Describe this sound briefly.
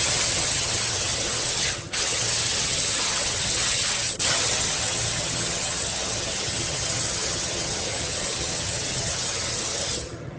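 A gravity-feed air spray gun hissing as it sprays a grey coat onto a 3D-printed part.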